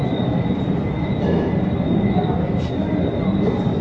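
Steady room background noise, an even rumble with a faint continuous high-pitched whine, as the camera pans across the display.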